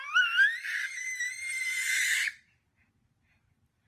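A baby's high-pitched squeal, rising in pitch and then held for about two seconds before cutting off abruptly.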